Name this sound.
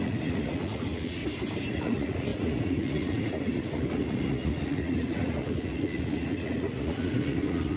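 passenger train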